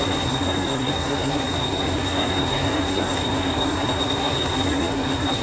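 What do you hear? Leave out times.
Idling engine of a stationary diesel multiple unit, the preserved Hastings unit 1001: a steady rhythmic low throb with a constant hum and a thin high whine above it.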